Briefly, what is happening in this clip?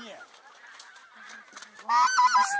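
Loud goose honking in bursts of rapid honks and clucks, some notes held, from hunters blowing goose calls to draw in a flying flock.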